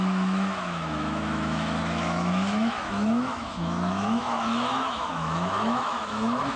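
BMW E34 5 Series doing a burnout: the engine is held high while the rear tyres spin and squeal. From about halfway through, the revs rise and fall in quick repeated blips.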